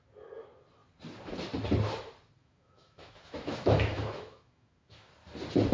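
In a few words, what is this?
karate gi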